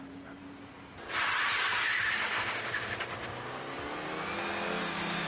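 A small hatchback's engine idling, then revving hard as the car launches about a second in. It accelerates through a cone course, the engine pitch rising and then falling.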